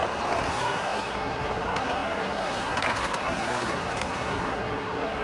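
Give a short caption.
Skateboard wheels rolling around a concrete skate bowl: a steady rolling rumble with a few sharp clicks, mixed with road traffic noise.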